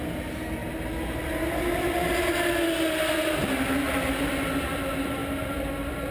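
Indy car engine passing at speed: its note rises and grows louder, then drops in pitch about three and a half seconds in and fades slightly as the car goes by.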